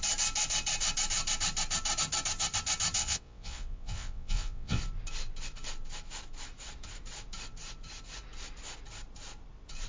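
Sanding stick rubbed quickly back and forth over a 3D-printed plastic printing plate, even rasping strokes about seven a second, giving the top layer a light sanding to smooth it. After about three and a half seconds it changes abruptly to softer, slower strokes of a brush sweeping over the plate.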